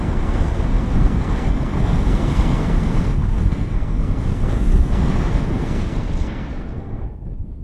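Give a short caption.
Airflow rushing over the microphone of a camera on a tandem paraglider in flight.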